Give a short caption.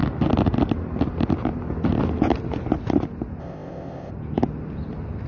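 Maserati exhaust popping and crackling in quick irregular bursts over the engine's running note.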